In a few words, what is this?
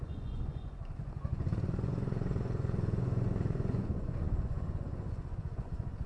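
motorcycle engine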